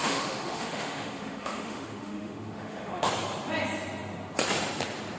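Badminton rackets striking a shuttlecock in a rally: four sharp hits, roughly a second and a half apart. Voices come in near the end.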